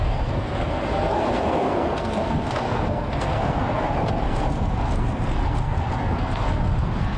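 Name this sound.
wind noise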